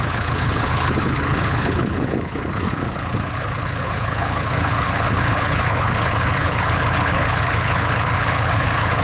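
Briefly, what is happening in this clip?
The Case 4-390 3.9 L four-cylinder diesel engine of a 1989 Case 580K backhoe running at a steady low speed while the loader arms are worked and the bucket comes down.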